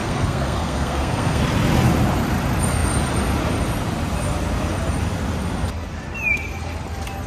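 Street traffic at a junction: trucks and vans passing, a steady rumble of engines and tyres, loudest about one and a half seconds in. About five and a half seconds in it gives way to quieter surroundings with a short descending chirp repeating about every second and a half.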